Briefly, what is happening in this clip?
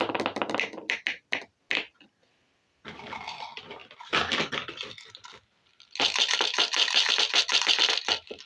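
Small plastic toy kitchen pieces being handled and set down.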